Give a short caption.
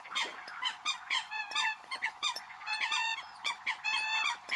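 Eurasian coots calling.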